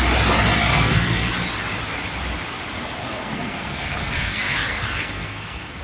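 Cars driving through a flooded street: a car passes close with its engine running and its tyres throwing up a hiss of water spray, the loudest moment in the first second or two. A second car splashes past about four seconds in.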